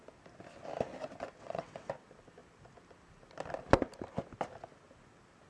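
Small cardboard blind box handled in the hands: two bouts of rubbing and clicking on the card, about a second in and again near four seconds, with the sharpest click near four seconds.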